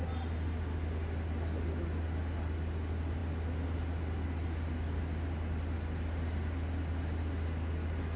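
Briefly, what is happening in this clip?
A steady, unbroken low drone of construction-site machinery running, over the even noise of a city street.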